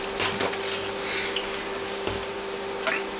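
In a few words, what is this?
test probes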